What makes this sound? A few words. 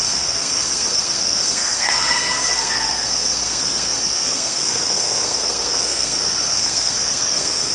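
rooster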